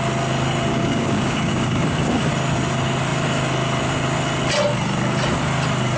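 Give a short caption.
Kohler Command 20 hp twin-cylinder gas engine of a Terramite T5C backhoe running steadily while the backhoe boom and bucket are worked, with a few brief clunks.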